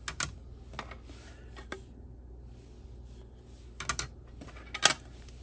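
Hard plastic PSA graded-card slabs clicking against each other and the desk as they are picked up and set down on a pile: a handful of sharp clicks, the loudest about four and a half seconds in.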